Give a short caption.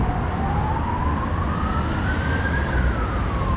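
Emergency vehicle siren wailing.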